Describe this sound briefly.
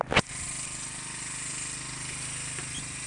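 A fishing boat's engine running steadily with a low drone.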